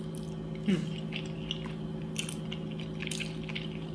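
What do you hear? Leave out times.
A person eating chicken wings: crunchy bites and chewing.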